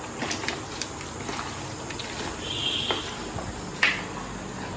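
Hands squishing and turning chicken pieces in a wet yogurt-and-spice marinade in a plastic bowl: soft squelching with small scattered clicks, and one sharper click about three and a half seconds in.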